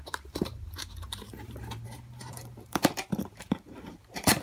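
Fingers picking at and peeling packing tape off a cardboard box: scattered scratches and sharp clicks of tape and cardboard, busier in the last two seconds.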